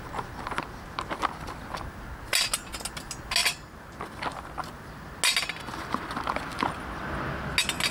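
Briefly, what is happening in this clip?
Small wooden sticks dropped into a stainless steel wood gas stove, knocking and clinking several times.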